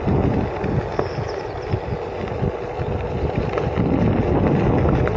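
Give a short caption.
Wind buffeting a helmet-mounted camera's microphone while riding, a fluctuating low rumbling rush, with a faint steady hum underneath.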